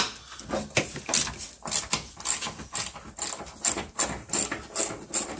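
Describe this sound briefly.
Hand socket ratchet clicking in quick, uneven runs, with some knocks, as it backs off the nuts on the rear bumper's mounting studs.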